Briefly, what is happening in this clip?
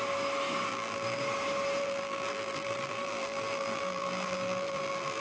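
Upright bagless vacuum cleaner running steadily while vacuuming carpet, its motor giving a constant whine over the rush of air.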